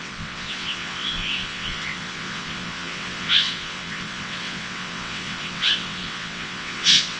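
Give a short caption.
A few short bird chirps over a quiet woodland background.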